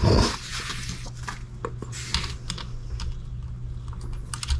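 Light, irregular clicks and taps of hands handling a small brass model engine and its wooden base while wiping it with a cloth, with one louder thump near the start.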